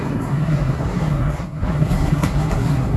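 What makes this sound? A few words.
machine hum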